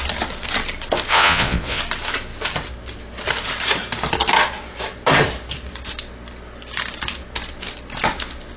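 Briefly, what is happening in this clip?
A trading-card box being torn open and its foil card packs crinkling as they are pulled out and handled.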